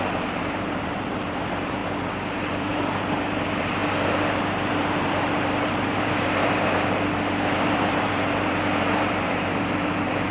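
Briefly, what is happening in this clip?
Small sea waves breaking on a sandy shore.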